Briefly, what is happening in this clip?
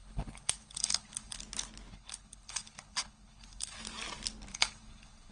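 Plastic shrink wrap being torn and crinkled off a CD jewel case.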